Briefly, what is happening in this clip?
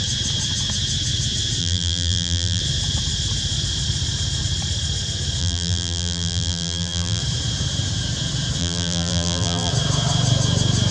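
A loud, steady chorus of insects shrilling.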